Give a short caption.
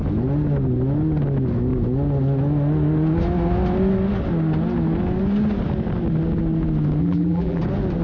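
Peugeot 106 autocross car's engine heard from inside the cabin at racing speed, its revs rising and falling again and again as it accelerates, changes gear and lifts off for corners.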